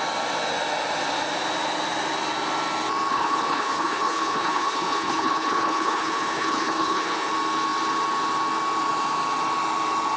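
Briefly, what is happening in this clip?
JetCat model jet turbine powering a large radio-controlled Vario CH-53 Super Stallion scale helicopter with a 2-metre rotor, running steadily in a hover: a steady high whine over a rushing noise.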